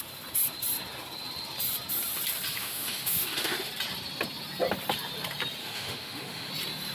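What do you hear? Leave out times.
Compressed-air hiss from a paint spray gun.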